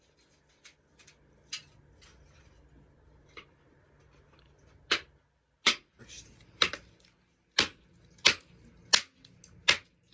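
Chopping with a blade: a few light taps, then seven sharp strikes a little under a second apart, heavier toward the end.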